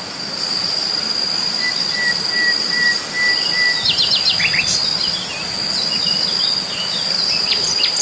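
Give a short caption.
A steady, high-pitched insect trill with brief breaks.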